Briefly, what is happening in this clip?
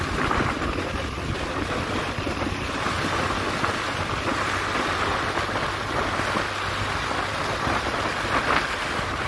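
A vehicle on the move, its engine and road noise steady under wind buffeting the microphone.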